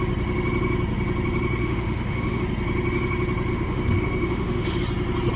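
Off-road vehicle engine running steadily at low revs, with one sharp click about four seconds in.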